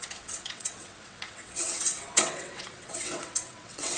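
A wooden spatula stirring poha and roasted peanuts in a stainless steel pan: irregular clicks and knocks of wood on steel, with a few longer scrapes along the pan.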